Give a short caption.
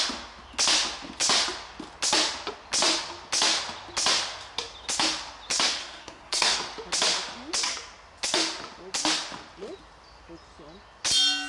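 Scoped rifle firing rapidly.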